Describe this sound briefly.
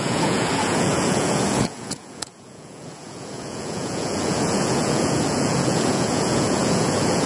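Steady rush of water pouring over a low concrete weir.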